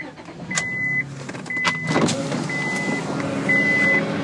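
A 2003 Honda Odyssey's dashboard warning chime beeping steadily, one short high beep about every second.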